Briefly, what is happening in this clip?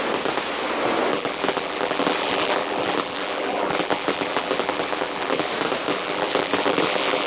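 Fireworks nitro-show barrage.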